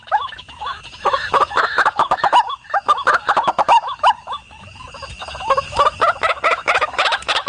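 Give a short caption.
White-breasted waterhens calling: long bouts of loud, rapid, repeated croaking notes.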